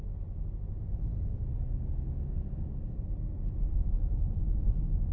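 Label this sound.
vehicle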